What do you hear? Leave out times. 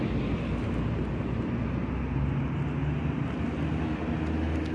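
Engine noise of a passing motor vehicle.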